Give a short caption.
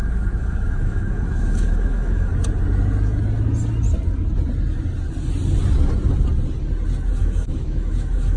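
Steady road and engine rumble inside a moving car's cabin.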